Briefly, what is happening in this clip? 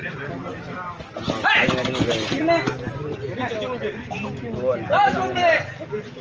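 Men's voices shouting and chattering around a kabaddi court.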